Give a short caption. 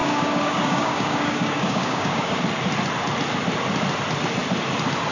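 Passenger coaches of an express train passing at speed close by: a steady loud rush and rumble of wheels on the rails.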